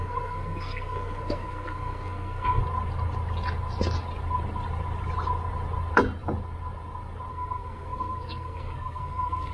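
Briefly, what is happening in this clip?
A narrowboat's engine runs slowly with a low, steady hum under water pouring and splashing around the boat.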